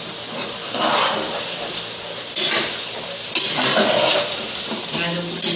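Metal spoon stirring chicken pieces in a pot, clinking sharply against the pot several times, over the sizzle of the chicken frying in the fat it has given off.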